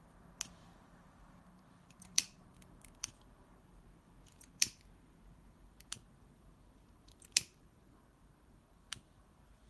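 Pocket lighter being clicked: about seven sharp clicks, spaced irregularly one to two and a half seconds apart, as the flame is lit again and again to singe the edges of an organza ribbon leaf.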